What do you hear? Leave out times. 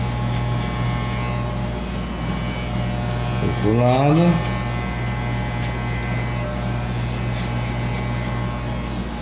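Corded electric hair clipper with a number 1 guard running with a steady hum while it cuts short hair low on the back and sides of the head.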